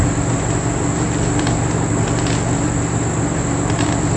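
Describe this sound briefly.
Steady background hum with a constant high-pitched whine, under faint rustling and light taps of stiff fabric and crinoline being handled on a table.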